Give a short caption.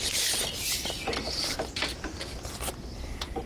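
Tape measure being handled and drawn out along a deck spindle.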